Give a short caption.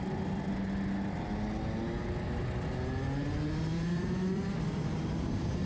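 Rotax Max DD2 racing kart's 125cc two-stroke engine heard onboard at race speed, its pitch climbing and dropping over and over as the kart brakes for corners and accelerates out of them.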